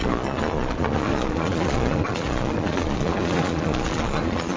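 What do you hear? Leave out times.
Industrial shaft shredder crunching wood waste and scrap: a dense run of cracking and snapping over the steady drone of the machine.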